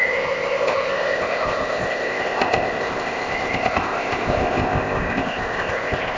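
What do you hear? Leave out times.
Electric go-kart motors whining at racing speed, the pitch rising and falling as the karts speed up and slow through the corners. Several motors sound at once at slightly different pitches.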